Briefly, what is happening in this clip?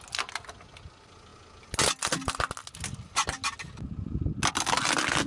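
Car tyre rolling over hollow plastic toys on asphalt and crushing them.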